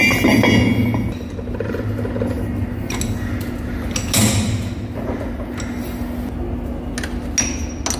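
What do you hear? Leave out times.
Metal clanks and clinks of steel tools being handled while a lathe is set up: a chuck key turning in the lathe chuck and a boring bar being fitted in the tool post.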